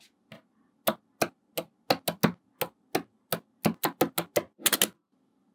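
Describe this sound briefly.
Small magnetic balls clicking sharply as they snap onto one another, in quick irregular runs.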